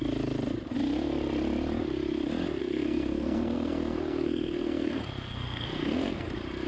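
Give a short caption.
Dirt bike engine under hard riding, revving up and down again and again as the throttle is opened and shut, with some clatter from the bike.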